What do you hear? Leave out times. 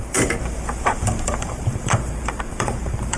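A few scattered light clicks as a small circuit board and flush cutters are handled.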